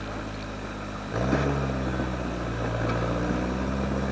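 Toyota-based rock crawler buggy's engine working under load as it climbs a rock crack, revving up sharply about a second in and then holding at the higher revs.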